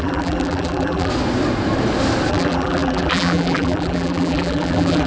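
Steady background noise of a busy food stall, with a low machine-like hum. A couple of short clicks sound about three seconds in.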